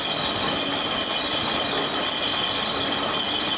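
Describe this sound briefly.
A cardboard-envelope folding and gluing machine (folder-gluer) running. Its belts and rollers make a steady, rapid mechanical rattle with a high, steady whine.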